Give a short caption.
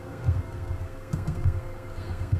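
Typing on a computer keyboard: a handful of separate, irregularly spaced keystrokes.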